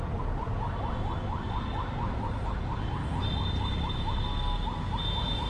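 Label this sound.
siren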